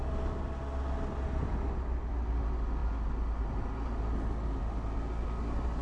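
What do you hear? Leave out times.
Motorcycle engine running under way with loud, steady wind rumble on the microphone.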